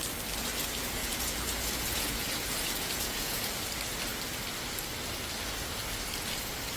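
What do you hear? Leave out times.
Steady rain and traffic hissing on a wet road.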